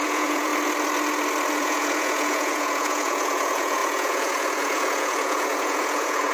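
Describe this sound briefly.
JCB 3DX backhoe loader's diesel engine running steadily while the operator works the backhoe arm to pull the machine out of a ditch.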